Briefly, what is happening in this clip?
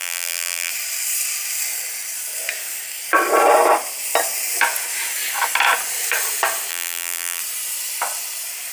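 Steady sizzling hiss from a beer-can chicken and its foil drip tray over glowing charcoal in a kamado grill while it is basted with a brush.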